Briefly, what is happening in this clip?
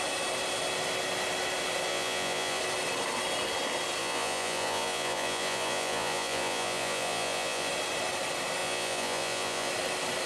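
Small handheld electric whisk running steadily, its whisk spinning in a mug of instant coffee, sugar and hot water, whipping it into foam.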